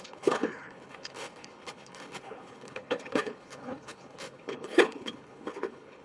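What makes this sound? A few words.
pots and pans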